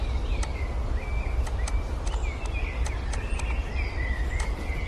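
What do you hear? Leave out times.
A string of short bird-like chirps over a steady low rumble, with a few sharp clicks scattered through.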